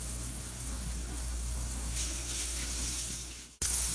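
Breaded green tomato slices sizzling in hot vegetable oil in a cast-iron skillet, a steady hiss. It drops out for a moment near the end and comes back louder and more crackly.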